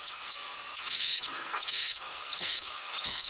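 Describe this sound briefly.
Hand tools working on the aluminium housing of a Bosch P7100 inline injection pump.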